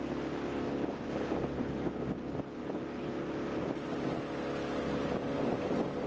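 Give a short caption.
Small fishing boat's motor running under way.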